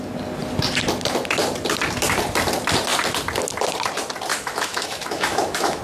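A quick, irregular run of light taps and clicks, several a second: handling noise and movement from a person close to the microphone.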